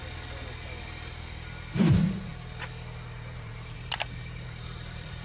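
A steady low hum with a single dull thump about two seconds in.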